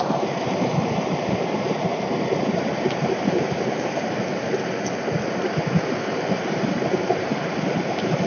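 Gas torch flame running with a steady rushing noise, with faint crackles from the burning plastic cup and yogurt.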